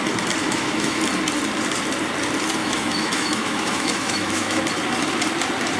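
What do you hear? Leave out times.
TT-scale model train running.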